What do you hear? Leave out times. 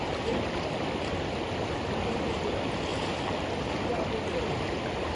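Shallow river riffle rushing steadily over a gravel bed.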